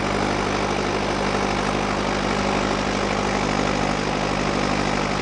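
Mahindra 585 DI XP Plus tractor's four-cylinder diesel engine running steadily as its rear tyre spins and digs itself down into the sand, with a steady hiss over the engine.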